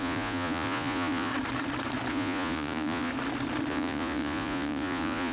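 Steady rain pattering, with a constant low rushing underneath.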